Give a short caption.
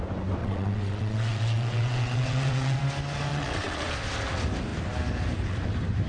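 Nissan Micra rally car's four-cylinder engine revving hard under full acceleration. The note climbs steadily and drops back at each gear change.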